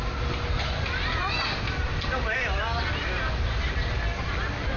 中山公園, 羅東鎮集祥里 - Walking through the park
Walking through the park, Traffic Sound